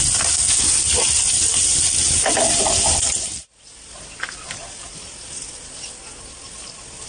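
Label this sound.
frying pan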